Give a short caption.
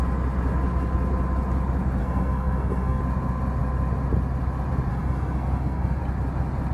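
Fishing boat's engine running steadily, a constant low drone with a steady hum.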